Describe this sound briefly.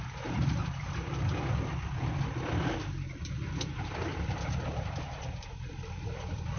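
Mahindra Major jeep's four-cylinder diesel engine running steadily under way, with road and wind noise heard from inside the cabin.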